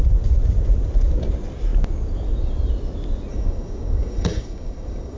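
A spring-powered airsoft sniper rifle (Classic Army SR-40 with an M160 spring) fires once, a sharp snap about four and a half seconds in. A low rumble on the microphone fades over the first seconds, and there is another sharp click near the end.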